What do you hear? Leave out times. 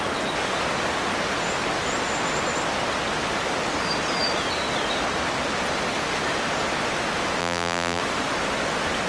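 Steady rushing of water from the glacial river running over its gravel bed, with faint high bird chirps a few times.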